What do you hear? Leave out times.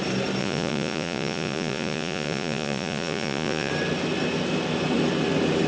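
Exmark zero-turn mower's engine running hard, driving a Toro 52-inch snowblower attachment that is throwing snow.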